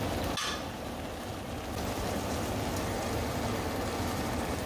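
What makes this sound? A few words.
simmering pot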